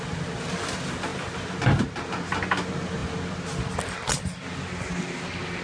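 Handling noise of a plastic scrim mesh sheet being pressed and shifted against a wooden bulkhead: a loud knock about two seconds in, another sharp one a little after four seconds, and lighter rustles and taps between, over a steady hum. The sound cuts off just before the end.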